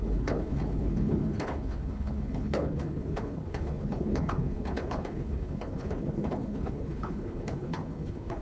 Wolbrom, Polska - Melting snow
Melting snow, handy recorder zoom h4n
Wolbrom, Poland, 13 November 2016